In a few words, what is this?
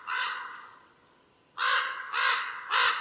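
crow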